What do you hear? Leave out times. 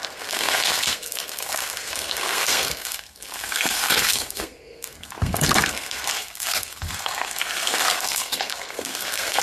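Thick beaded crunchy slime being kneaded and stretched by hand: wet squishing with dense crackling and many small pops.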